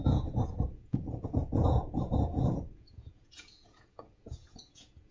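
Pencil scratching on notebook paper as it traces around a small cardboard template, in short strokes for about three seconds. After that come a few light taps and clicks as the cardboard is lifted and moved.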